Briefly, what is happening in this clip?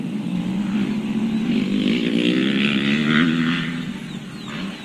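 Indistinct voices talking in the background, louder in a few stretches.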